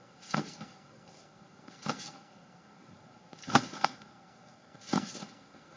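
A person bouncing on a rectangular trampoline: four landings on the mat, each a short thump, about a second and a half apart.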